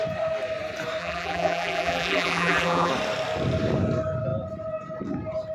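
A long, steady horn blast holding one pitch the whole time. Under it, the noise of a vehicle passing close on the bridge roadway swells, peaks about two and a half seconds in and fades away.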